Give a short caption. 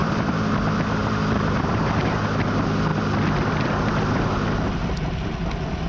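Motorcycle riding along a road, its engine running steadily under wind and tyre noise picked up by a camera mounted low beside the front wheel.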